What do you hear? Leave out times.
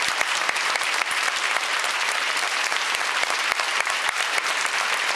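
A large audience applauding.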